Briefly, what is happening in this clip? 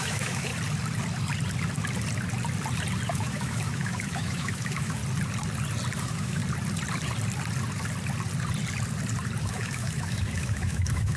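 Small stream running over rocks.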